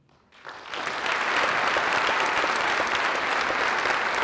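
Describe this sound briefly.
Audience applauding.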